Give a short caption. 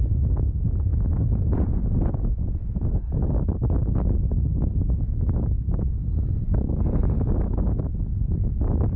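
Strong wind buffeting the camera microphone with a steady low rumble, over waves washing against a rocky shore.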